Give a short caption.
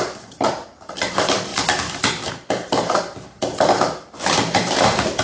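Hard plastic sport-stacking cups being rapidly stacked up and down on a mat, a quick clatter of cups clicking into each other and tapping the table.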